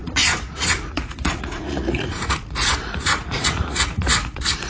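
Plastic-tipped scratcher tool scraping the coating off an instant lottery scratch ticket, in short quick strokes a few times a second.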